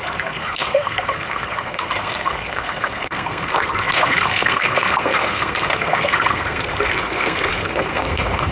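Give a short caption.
Shallow, rocky stream water trickling and splashing.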